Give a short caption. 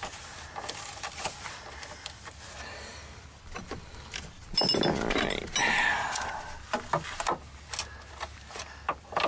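Steel hand tools clinking and clicking as a socket is fitted onto an extension and ratchet, with scattered sharp clicks.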